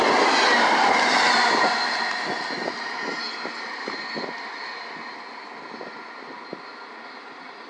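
A train rolling past and away, its rumble of wheels on rail dying away steadily, with a faint high whine and a few scattered light clicks as it recedes.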